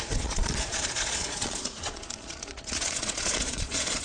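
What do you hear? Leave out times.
A small cardboard blind box being opened and a black foil blind bag being handled, crinkling and rustling with scattered clicks and taps.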